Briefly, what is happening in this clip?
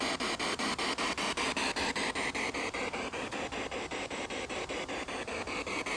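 Spirit box (radio-sweep ghost box) scanning through radio stations: a steady hiss of static chopped into rapid, evenly spaced clicks. Faint wavering snatches of radio sound come through in the static late on.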